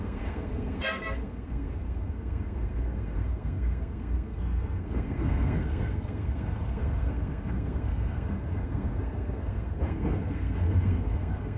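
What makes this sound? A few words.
tram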